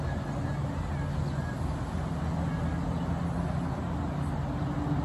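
A motor running with a steady low hum, with a few faint short bird chirps over it.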